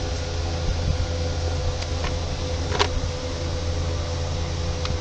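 Steady low hum and hiss, with a few small sharp clicks as a plastic wiring-harness connector is squeezed and worked loose by hand, the clearest about halfway through.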